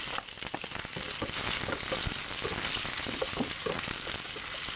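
Freshly added sliced onions sizzling in hot mustard oil in a frying pan: a steady frying hiss with many sharp crackles and pops.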